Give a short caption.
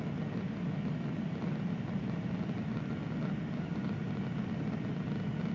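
Steady in-flight cabin noise inside a Boeing 767-300ER: a low rushing drone from the jet engines and the airflow.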